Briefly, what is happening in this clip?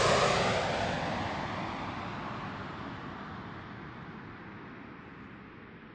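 Jet airliner passing by.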